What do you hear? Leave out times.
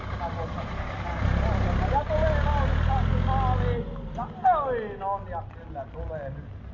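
Vintage tractor engine running as the tractor is driven through the course close by, with voices over it.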